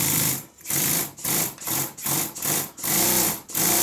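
Stuart Double 10V twin-cylinder vertical model steam engine running on compressed air, its regulator opened and closed over and over so that it runs in bursts of about half a second. It speeds up and slows down with each burst, showing a quick response to the throttle.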